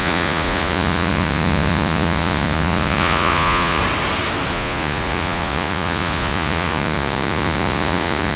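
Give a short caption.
Steady road traffic noise from vehicles passing close by.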